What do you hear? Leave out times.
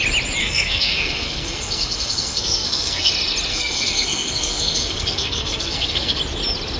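Small birds chirping and trilling without a break, many short repeated calls overlapping, over a low steady hum.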